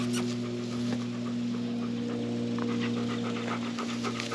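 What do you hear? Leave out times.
A large dog panting rapidly close up, in quick rhythmic breaths, over steady held tones.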